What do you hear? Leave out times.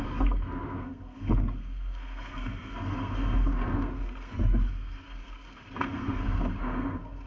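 Single sculling shell under way.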